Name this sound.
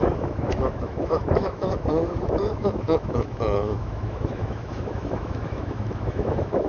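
wind noise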